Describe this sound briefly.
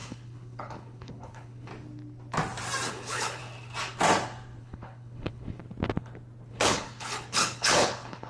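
DeWalt cordless drill with a six-inch extension and long Phillips bit driving screws into wooden bed slats, in short repeated bursts with brief pauses between screws.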